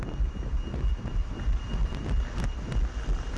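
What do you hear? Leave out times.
Wind buffeting a head-mounted GoPro microphone on a running orienteer.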